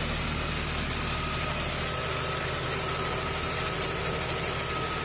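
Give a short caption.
John Deere 5310 tractor's three-cylinder diesel engine running steadily under load while tilling a flooded paddy field, with a faint steady whine above the engine note.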